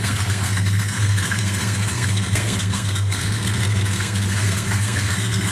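Dodge Super Bee's 440 Six Pack V8 idling steadily after a start from long storage, still on old fuel that the owner reckons should probably be replaced with fresh.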